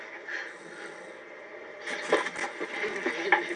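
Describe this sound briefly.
Steady low drone of a private jet's cabin.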